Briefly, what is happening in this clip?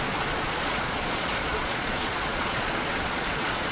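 Rain falling steadily, an even hiss that neither builds nor fades.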